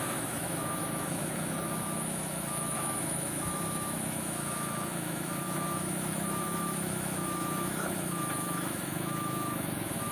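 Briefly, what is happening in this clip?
Heavy diesel engines of JCB backhoe loaders running steadily during a truck recovery.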